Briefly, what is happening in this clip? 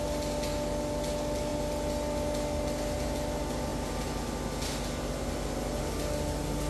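Stainless steel pulverizer (hammer-mill masala grinder), belt-driven by an electric motor, running steadily with a loud whirring hum.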